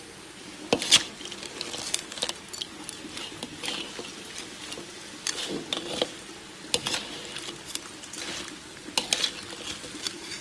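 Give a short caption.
Metal spatula scraping and clacking against a wok as raw crab pieces in chili paste are stirred and tossed, the hard crab shells knocking together, in irregular strokes with a light sizzle.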